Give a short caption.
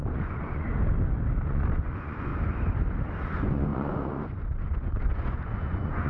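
Loud wind noise on the microphone of a camera on a paraglider descending into a strong headwind: a continuous rush of air that swells and eases with the gusts.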